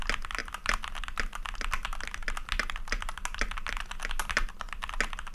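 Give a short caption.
Steady fast typing on a modded Keychron V4 60% mechanical keyboard: lubed Keychron K Pro Red linear switches in a steel plate, with PBT keycaps, lubed TX stabilizers, and tape mod, polyfill and switch pads damping the case. It produces a dense run of key clicks with a few brief pauses.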